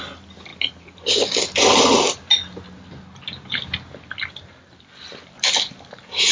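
Eating sounds: spicy instant noodles being slurped and chewed. A few loud slurps come through, the longest about one and a half seconds in and two shorter ones near the end, with small wet chewing clicks between them.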